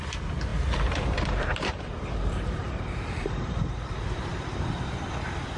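1960 Chevrolet Impala's 283 V8 idling steadily and running smoothly, with a few clicks and knocks in the first two seconds.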